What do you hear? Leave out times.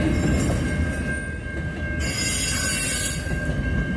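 Freight train of container wagons rolling past at a level crossing: a continuous low rumble of wheels on rail, with high wheel squeal breaking out in short bursts several times. A steady high tone runs underneath.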